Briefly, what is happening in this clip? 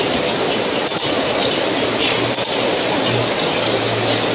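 Computer mouse clicking at irregular intervals, often in quick pairs, over a steady hiss.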